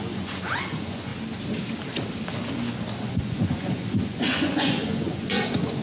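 Clip-on lapel microphone handling noise as it is fastened to a shirt: fabric rustling and rubbing against the mic, with two dull thumps a little past halfway and scratchy scraping near the end.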